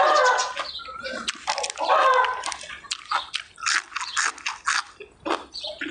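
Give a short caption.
Close-up mouth sounds of a person eating raw beef koi with fresh vegetables: many short wet clicks and smacks of chewing.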